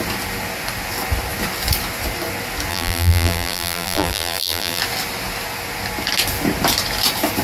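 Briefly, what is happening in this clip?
Small squares of origami paper being folded and creased by hand: scattered soft rustles and light taps.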